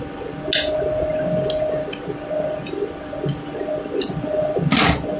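Small plastic clicks as the battery cover is snapped onto a battery-powered door alarm: a sharp click about half a second in, a few faint ticks, and a louder knock near the end.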